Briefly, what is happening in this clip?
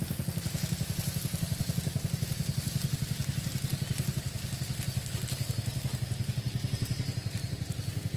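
An engine running steadily at idle with an even low pulse, over a faint crackling sizzle of fish and vegetables cooking on foil on a gas grill.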